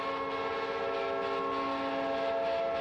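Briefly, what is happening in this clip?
Winnipeg Jets goal horn: a loud air horn blast held as one long, steady multi-note chord.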